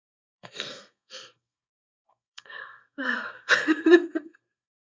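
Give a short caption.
A woman's quiet, breathy laughter in an uncontrollable fit: about six short bursts with pauses between, some broken into quick pulsed laughs, with gasping breaths.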